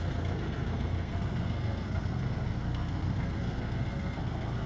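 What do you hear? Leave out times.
Steady engine hum and road noise of a vehicle moving slowly, heard from the vehicle the recording is made from.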